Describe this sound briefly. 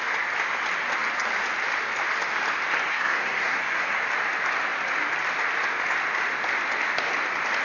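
Audience applauding steadily, a long unbroken round of clapping.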